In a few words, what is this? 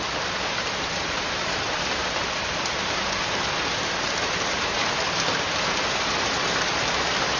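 rain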